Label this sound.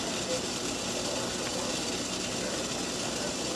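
boiling syrup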